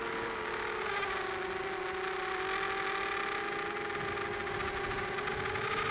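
FPV quadcopter's electric motors and propellers whirring steadily, close to the onboard camera's microphone. The pitch drops a little about a second in as the motors slow, then climbs again near the end as they speed up.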